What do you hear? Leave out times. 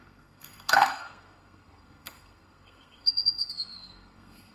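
Light taps, clinks and two louder scraping rustles of a plate of cookies being handled on a tile floor by a baby macaque.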